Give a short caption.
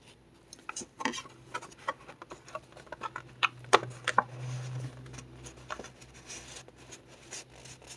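Paper and cardstock of a handmade junk journal being handled: scattered soft rustles, scrapes and taps as a photo card and a page pocket are worked by hand.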